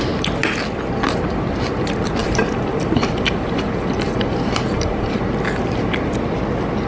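A person chewing a mouthful of food, with many small scattered clicks and crunches and one sharp click about half a second in.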